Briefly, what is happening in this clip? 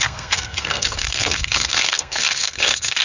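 Metal scrapers raking the scales off a large catla carp.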